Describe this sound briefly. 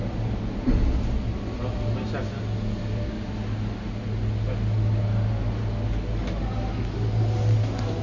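Ngong Ping 360 gondola cabin being carried through the terminal station: a steady low machinery hum.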